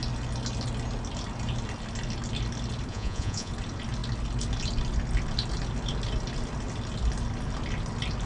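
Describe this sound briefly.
Steady running water over a low steady hum, with faint, short high chirps from finches scattered throughout.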